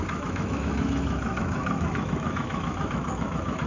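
Street traffic noise: motor vehicle engines running and idling, with a steady low rumble.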